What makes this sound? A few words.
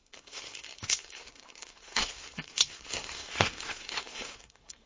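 plastic bag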